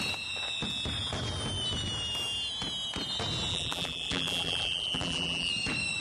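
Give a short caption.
Fireworks going off in a dense barrage: constant crackling and popping over a low rumble.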